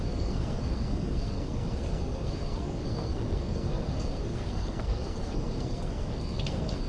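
A cricket chirping faintly, a short high chirp about twice a second, over steady low background noise. A few soft clicks near the end from fingers working rice on a steel plate.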